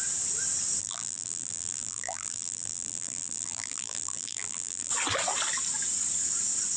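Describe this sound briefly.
A steady, high, pulsing insect chorus runs throughout, with a few splashes of water as men wade and work a fishing net in a pond.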